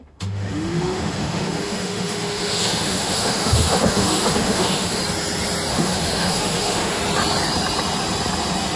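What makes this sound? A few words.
vacuum cleaner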